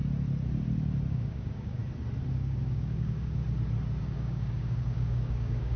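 A steady, low mechanical hum from a running motor, even throughout.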